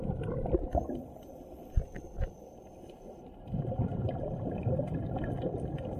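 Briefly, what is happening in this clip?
Muffled underwater sound through a waterproof camera housing.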